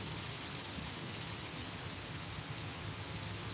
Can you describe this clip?
midnight grasshopper
A foreground grasshopper around midnight. Other grasshopper further.
Some light wind makes high dry gasses wrinkling. A faraway dog
Nivillac, France, jully 2022
Recorded with a pair of Clippy EM 172 in an AB setup
recorded on Sounddevixe mixpre6
nature, Britany, France, night, insects, crickets, ambiance, grasshopper, summer, field-recording, hot